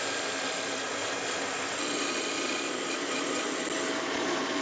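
Drill press running steadily as a 10 mm bit bores a counterbore into a wooden block; an even, unchanging machine noise.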